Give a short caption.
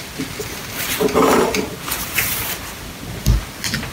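Plastic Lego Technic parts being picked up and handled on a wooden tabletop: scattered light clicks, knocks and rubs at irregular intervals.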